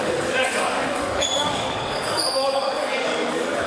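Table tennis rally: the ball clicking off bats and the table in a series of quick hits, in a large hall over a murmur of voices.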